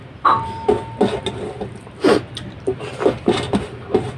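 Hand-eating sounds: fingers mixing rice and curry on a steel plate, with irregular soft clicks, taps and squelches, and mouth chewing.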